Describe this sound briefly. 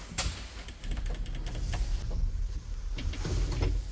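Traction elevator's sliding doors closing.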